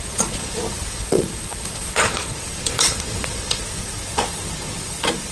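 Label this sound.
clicks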